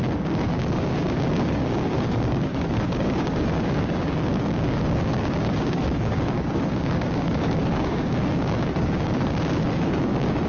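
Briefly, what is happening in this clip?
Fireworks display going off in a dense, loud, continuous barrage of bursts.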